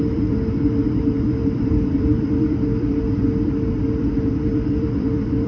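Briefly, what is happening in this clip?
Airbus A220-300's Pratt & Whitney PW1500G geared turbofan engines running steadily at idle, heard from inside the cabin: a constant hum over a low rumble.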